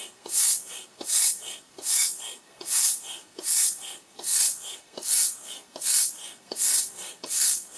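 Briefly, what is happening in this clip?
Foot pump pushing air through its hose into an inflatable vinyl beach ball.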